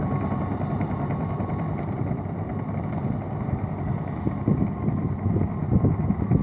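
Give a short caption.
Komatsu D65PX crawler dozer's diesel engine running steadily under load while it pushes earth with its blade.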